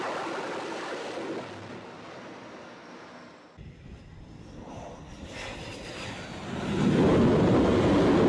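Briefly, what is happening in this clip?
Fighter jet engine noise, a steady rush without clear tones.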